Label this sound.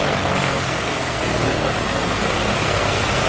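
aircraft engine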